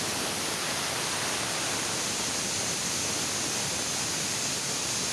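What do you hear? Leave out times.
Maruti 7.5 hp two-cylinder air compressor with its 500-litre tank running, a steady noisy rush with hiss.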